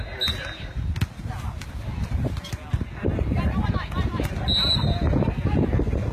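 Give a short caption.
Wind buffeting the microphone with a gusty low rumble, over the hits and players' calls of an outdoor beach volleyball rally. A few short high-pitched tones sound now and then.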